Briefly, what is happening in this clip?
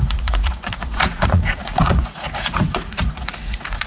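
Irregular plastic clicks, taps and rattles of a Ford Mustang's factory radio module and dash wiring connectors being handled and unplugged.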